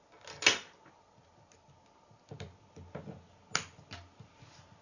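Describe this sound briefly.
Plastic K'nex rods and connectors clicking and snapping together as the pieces are pushed into place by hand, in irregular clicks and knocks, some with a dull thud.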